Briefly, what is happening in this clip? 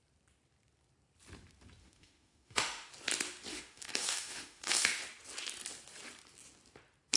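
Hands squeezing and pressing thick fluffy slime with foam beads mixed in, making runs of crackly, squishing noise as trapped air pops.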